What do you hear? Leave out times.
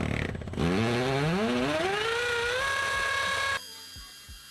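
Cordless drill boring into a stucco wall: a rough grinding start.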